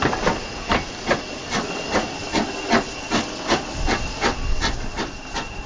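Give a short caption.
Hunslet 0-6-0 saddle tank steam locomotive hissing loudly with steam billowing around its cylinders.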